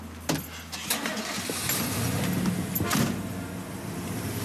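Van door latch clicking open, then the door slammed shut with a heavy thunk about three seconds in, with a low vehicle rumble building underneath.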